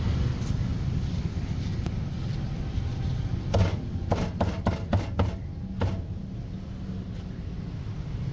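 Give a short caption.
A cleaver chopping roast duck on a cutting board.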